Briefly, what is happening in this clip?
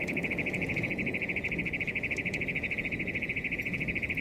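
A steady, high-pitched trilling chorus of calling animals.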